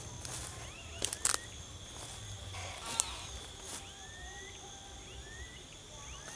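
Short rising whistled calls of smooth-billed anis, repeated every second or so, over a steady high-pitched insect drone. Several sharp clicks and rustles come from footsteps and handling as the recordist walks through grass.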